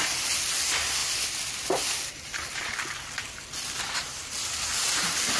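Handling noise of food being served onto a banana leaf: soft rustling and scraping, with two short sharp clicks of a serving utensil against the dishes, one about one and a half seconds in and one about three seconds in.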